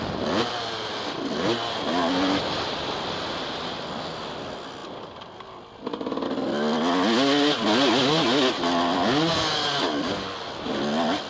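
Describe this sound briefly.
Suzuki RM 250 single-cylinder two-stroke motocross engine revving hard and rising and falling in pitch as the rider works the throttle and gears around a dirt track.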